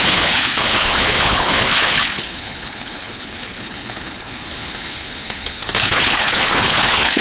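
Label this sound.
firework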